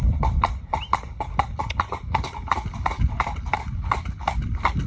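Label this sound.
horse hooves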